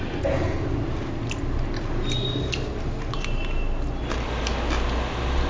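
Close-up chewing and biting of curried prawn, eaten by hand, with scattered wet mouth clicks and smacks.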